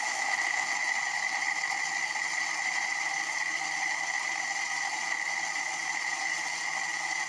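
Electric spice grinder's motor running at full speed, grinding roasted whole spices (coriander seeds, cumin, bay leaves) into powder in its glass jar. It makes a loud, steady high whine that starts suddenly and cuts off suddenly near the end.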